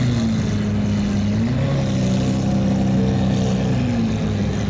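Supercar engines running at low revs as the cars creep past in a line, led by a Lamborghini Murciélago's V12. The engine note holds steady with small rises and falls in pitch.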